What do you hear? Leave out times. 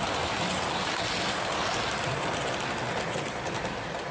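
HO scale model train running on its track: a steady rolling rattle with scattered clicks from the wheels on the rails.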